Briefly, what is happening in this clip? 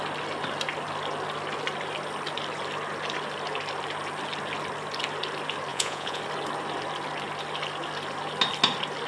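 Chicken gravy simmering at a boil in a steel kadai, bubbling and crackling steadily over a steady low hum.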